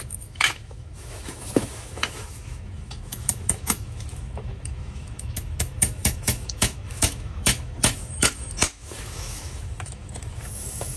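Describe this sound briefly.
Farrier's hammer tapping on the nails of a steel horseshoe in a horse's hoof.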